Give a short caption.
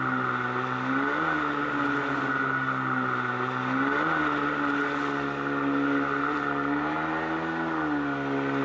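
Outboard motor with a water-jet unit driving an inflatable boat upstream through river rapids, running steadily at high revs.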